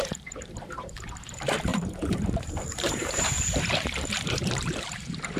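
Water splashing and sloshing as a rubber-mesh landing net is scooped through the water under a fish and lifted out, water streaming from the mesh. Wind rumbles on the microphone.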